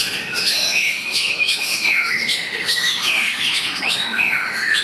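White-rumped shama (murai batu) singing a continuous, fast-changing stream of whistles, glides and harsh chattering notes.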